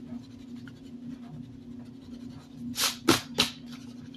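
Pink rubber eraser rubbing pencil lines off sketchbook paper while correcting the drawing: faint scrubbing at first, then three quick, louder strokes about three seconds in.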